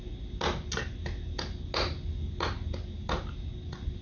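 An even series of sharp taps, about three a second, some louder than others, like a beat being set by hand.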